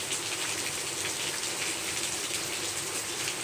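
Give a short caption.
Heavy rain falling steadily, with scattered individual drop hits on nearby surfaces.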